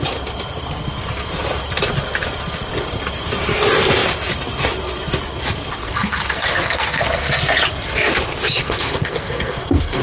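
Tea trickling from a metal teapot into a cup amid quiet handling noise, then a single sharp knock near the end.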